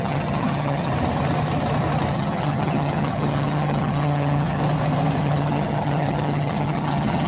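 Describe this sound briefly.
First-generation Chevrolet Camaro SS drag car's V8 idling steadily while the car creeps slowly forward.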